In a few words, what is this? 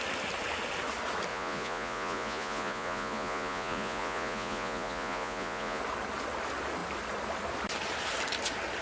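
river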